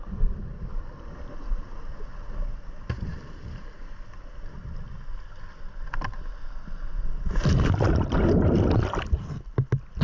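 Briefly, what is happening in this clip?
Seawater sloshing around the rocks with a low rumble of surf and wind on the microphone.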